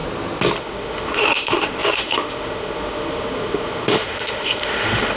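Sharp tool clicks while solder is cleared from a circuit board's capacitor holes: a loud snap about half a second in and another about four seconds in, with a short run of smaller clicks and knocks between them.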